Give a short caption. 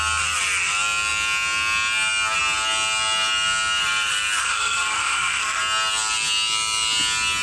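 Small cordless pet grooming trimmer buzzing steadily while it trims the fur on a dog's paw pads, its pitch dipping briefly several times.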